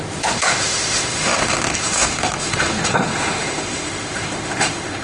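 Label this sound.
clicks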